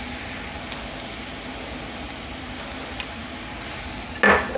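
Onions and spice powders frying in oil in a kadai, a steady low sizzle as they are stirred with a perforated steel ladle, with two sharp knocks near the end.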